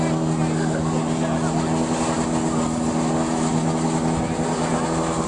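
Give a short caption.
Off-road race vehicle engines running loudly.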